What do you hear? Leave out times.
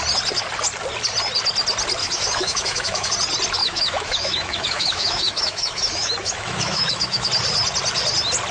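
Steady rain and running water with a crowd of small birds chirping and trilling without pause in quick, high notes.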